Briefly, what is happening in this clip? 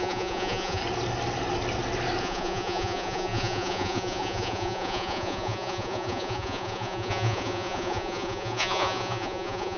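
Chicken drumsticks with onion and tomato sizzling in a frying pan, turned over with a spatula that scrapes and knocks against the pan now and then. A steady low hum runs underneath.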